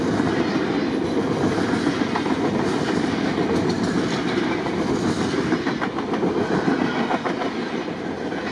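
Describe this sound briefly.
Freight train of boxcars and lumber-loaded centerbeam flatcars rolling past close by: a steady noise of steel wheels on the rails with a constant clickety-clack of wheel clicks.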